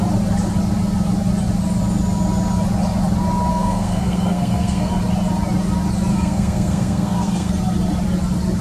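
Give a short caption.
A steady low mechanical hum, with faint short bird calls now and then.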